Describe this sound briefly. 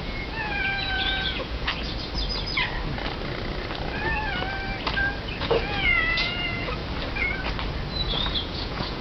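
Cats meowing again and again, faint, with short rising and falling calls scattered throughout.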